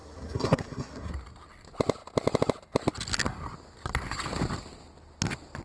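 Fast movement through dry fallen leaves and brush, with crunching and snapping. About two seconds in comes a quick run of about ten sharp cracks in under a second, like a full-auto burst from an airsoft gun.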